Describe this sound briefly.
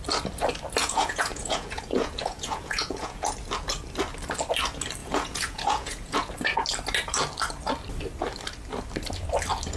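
Close-miked wet eating sounds.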